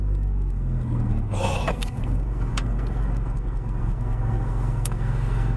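Maserati MC20 Cielo's twin-turbo V6 running at low, steady revs, a low even drone with no revving. A short breathy sound comes about a second in, and another just at the end.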